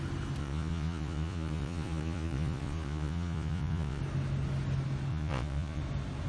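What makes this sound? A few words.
car engine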